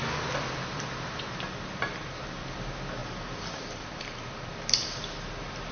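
Someone chewing dumplings, with a few light clicks of wooden chopsticks on a ceramic plate; the sharpest click comes about four and a half seconds in. A steady low hum runs underneath.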